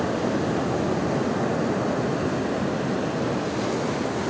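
Steady, even rush of sea surf mixed with wind.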